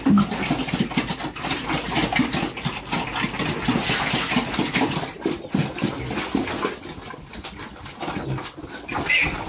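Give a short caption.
Pigs feeding on wet cooked bran mash at a trough, grunting, with the slurping and slopping of the mash.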